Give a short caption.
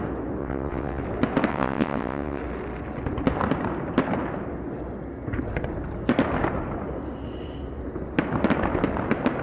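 Aerial firework shells bursting in quick succession: many sharp bangs over a continuous rumble.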